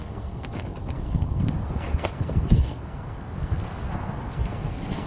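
Scattered light clicks and knocks of plastic tubing and a glass jar being handled and hung at a tree tap, over a low steady rumble.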